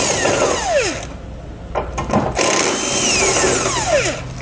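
Cordless drill turning a 16 mm socket on an extension to back out the bumper-beam bolts. It runs in two bursts of about two seconds each, and the motor whine falls away as it winds down after each. A few light metallic clicks come between the bursts.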